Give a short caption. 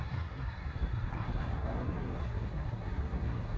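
Wind buffeting the microphone of a camera riding on a moving electric bicycle: a steady, deep rumbling wind noise.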